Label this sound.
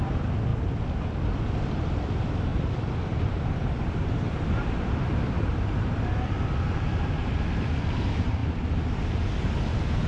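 traffic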